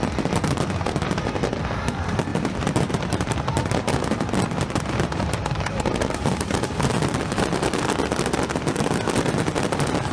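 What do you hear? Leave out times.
Dense finale of aerial fireworks: a continuous barrage of bangs and crackling from many shells bursting at once, without a break.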